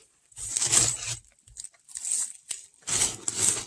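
Crumpled brown kraft packing paper rustling and crinkling in a cardboard box as hands dig through it, in three short bursts.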